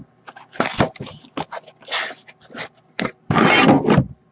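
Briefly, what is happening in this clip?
Upper Deck The Cup hockey card box being handled and opened by hand: irregular cardboard scraping, rustling and light knocks as the sleeve and inner box are slid and lifted apart, with short pauses between.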